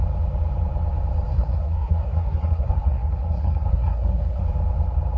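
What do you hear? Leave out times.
Engines of a catamaran cruiser running steadily under way: a constant low drone with a steady hum above it.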